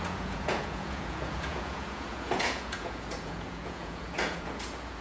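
Scattered sharp clicks and knocks, about five of them, from hands and tools working the latch and lock parts inside a BMW E39 car door shell, over a steady low hum.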